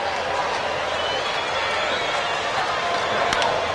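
Baseball stadium crowd noise, a steady din of many voices in broadcast sound, with a single sharp crack of a bat hitting the ball about three and a half seconds in, the contact that sends up a pop-up.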